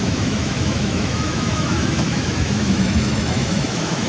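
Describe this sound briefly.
Steady rushing background noise.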